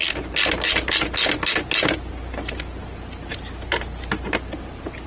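A ratchet wrench clicking as a battery cable nut is tightened down on a shunt bolt: a quick run of about six clicks a second for two seconds, then a few scattered clicks.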